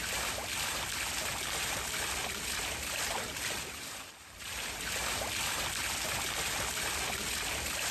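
Shallow stream running over stones, a steady rush of water, as a bowl is rubbed and rinsed in it. The sound drops away briefly about halfway through and again near the end.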